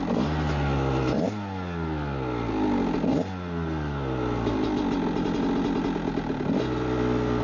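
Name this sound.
dirt bike engine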